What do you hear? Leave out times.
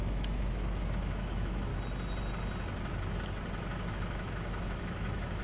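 Engine of a truck-mounted power generator running steadily with a low, even hum.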